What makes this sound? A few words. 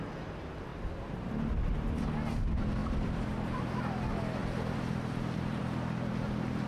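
boat engine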